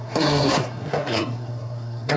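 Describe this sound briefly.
Flatbed trailer strap winch being cranked tight with a winch bar: the ratchet clatters in short, uneven bursts with each pull.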